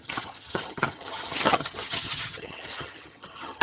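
Hands handling a cardboard trading card hobby box: rustling and light clicks and taps, with a sharp knock near the end as the box meets the table.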